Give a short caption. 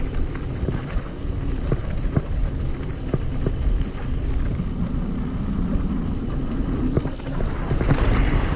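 Mountain bike rolling fast down a dirt trail: tyres running over dirt and loose gravel, with constant small knocks and rattles from the bike over bumps, and wind rushing on the microphone.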